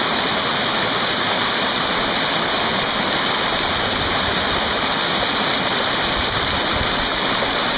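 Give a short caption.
Mountain creek water running over granite, a steady rushing wash.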